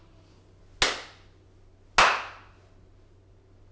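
A person clapping slowly, two single hand claps a little over a second apart, each with a short echo.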